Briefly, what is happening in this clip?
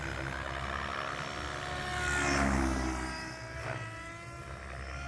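Tron 7.0 RC helicopter flying 3D aerobatics.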